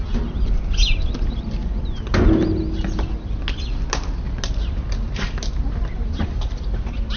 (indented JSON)
{
  "title": "Laâssilat, Maroc - poules au milieu de cactus morts",
  "date": "2021-02-28 15:30:00",
  "description": "Des poules se nourrissent au milieu d'une haie de cactus morts et d'un dépotoir.\nSon pris par Kaïs et Mina.\nAl dajjaj kay yaklo fil wost al drag mayit o lzbel.",
  "latitude": "33.35",
  "longitude": "-7.73",
  "altitude": "186",
  "timezone": "Africa/Casablanca"
}